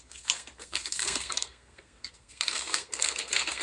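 Scissors snipping away plastic wrapping, a run of faint clicks and crinkles that pauses about halfway through and then resumes.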